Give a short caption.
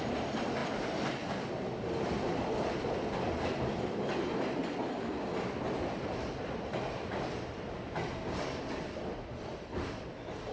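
A New York City subway R train of R46 cars pulls into an underground station, growing steadily louder as it approaches and passes.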